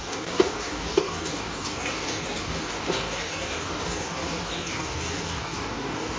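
Wet handling of raw chicken pieces being rubbed with salt in a large pot, with a few short clicks and a steady background hiss.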